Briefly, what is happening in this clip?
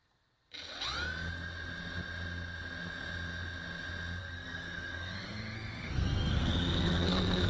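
Quadcopter with four 2212 1000 kV brushless motors and unbalanced propellers, heard from its onboard camera.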